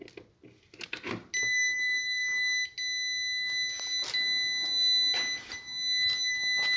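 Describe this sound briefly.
Chinese MPPT solar inverter's alarm buzzer. A few clicks come as it is plugged into the mains.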